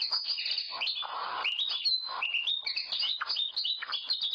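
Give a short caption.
Caged common linnet singing.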